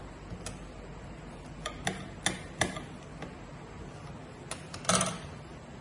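Scissors cutting paper and being handled on a hard tabletop: a scattered series of sharp clicks and snips. The loudest is a short cluster about four and a half seconds in.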